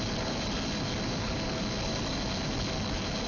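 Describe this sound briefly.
UH-1 Huey helicopter in flight heard from inside the cabin: a loud, steady drone of turbine and rotor with a few faint whining tones running through it.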